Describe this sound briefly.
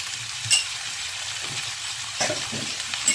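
Shredded beef and tomato purée sizzling in a nonstick frying pan while a silicone spatula stirs and scrapes through it in quick, repeated strokes.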